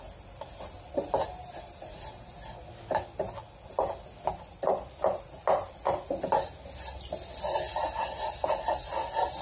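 Wooden spoon stirring a thick roux of chopped onion, butter and flour in a saucepan, knocking and scraping against the pan. A run of sharp taps comes from about a second in, then softer, steadier scraping near the end.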